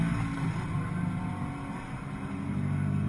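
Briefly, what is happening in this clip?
Nissan GT-R's twin-turbo V6 idling close to the microphone.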